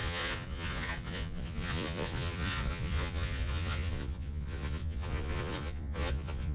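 Paper food wrapper and bag crinkling and rustling in irregular handling noises as a fast-food chicken sandwich is unwrapped, over a steady low hum.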